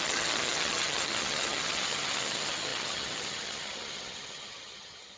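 Artificial rain of the Rain Room installation falling: an even hiss that fades out slowly.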